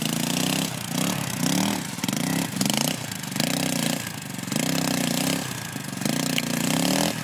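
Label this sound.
ATV engine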